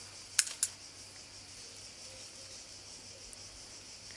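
Two quick sharp snips about half a second in, as a cucumber stem is cut from the vine with a small hand cutter, over a steady background chirring of crickets.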